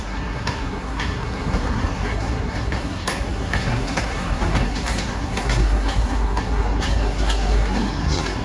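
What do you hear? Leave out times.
Steel scissor-type motorcycle lift being raised by working its jack lever: irregular metal clicks and clanks over a low steady hum.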